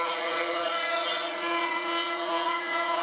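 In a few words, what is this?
plate compactor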